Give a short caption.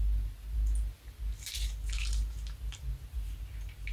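Slime squeezed from a plastic piping bag onto slime in a bowl.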